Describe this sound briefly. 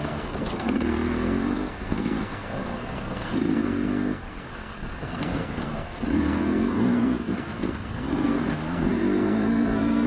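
Husqvarna TE 250i two-stroke enduro motorcycle engine riding off-road. The revs rise and fall over and over.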